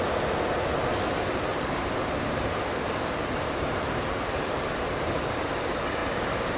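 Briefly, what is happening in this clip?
Train running on the tracks in a station, a steady rumble.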